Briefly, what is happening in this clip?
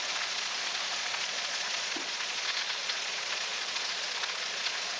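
Shredded cabbage and carrots frying in a nonstick pan on high heat: a steady, even sizzle.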